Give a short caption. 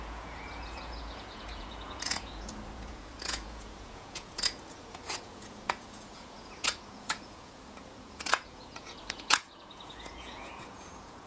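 Knife blade whittling a piece of hard wood.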